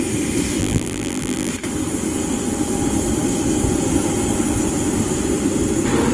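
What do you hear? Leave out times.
Boeing 737-800 jet engines (CFM56-7B) running as the airliner taxis: a steady rumble with a faint high whine. The sound shifts abruptly a couple of times where clips are spliced together.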